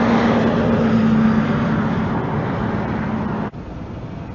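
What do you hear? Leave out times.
Road traffic: a vehicle going by on the road.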